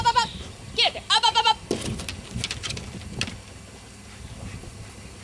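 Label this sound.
goat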